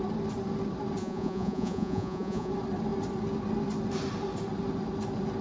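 Treadmill running with a steady motor and belt whine, with sharp footfalls about every two-thirds of a second from a runner on a below-knee prosthetic leg.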